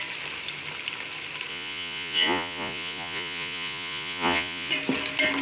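Sliced onions and green chillies sizzling in hot oil in a stainless steel pot as they soften, stirred with a steel spoon that scrapes and knocks against the pot a few times, about halfway through and near the end.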